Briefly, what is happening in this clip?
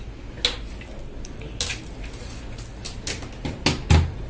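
Hands handling a power adapter cable and a plastic set-top box.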